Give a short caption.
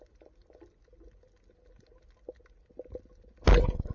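Underwater.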